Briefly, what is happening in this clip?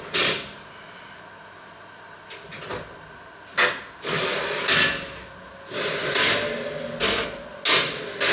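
Kitchen clatter from someone working at the oven: an irregular string of sharp knocks and bangs of cookware, baking tray, oven door and cupboards.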